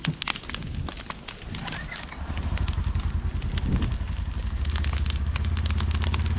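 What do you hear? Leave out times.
Dry smut grass burning with a crackle of sharp pops throughout.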